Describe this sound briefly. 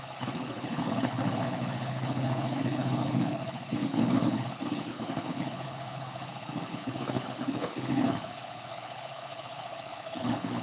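Electric hand mixer running steadily, its beaters whipping thick egg-white marshmallow meringue in a metal pot.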